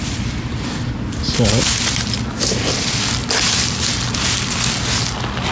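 Irregular scuffing and crackling of dry bark mulch and soil being disturbed underfoot and by hand, with a sharper crunch about three and a half seconds in.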